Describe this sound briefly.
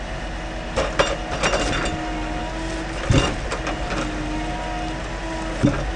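Scania timber truck's engine running to drive its loader crane's hydraulics, a steady drone with a humming whine, as the crane grapple lifts pine logs off the load. Several sharp knocks of logs bumping against each other and the load.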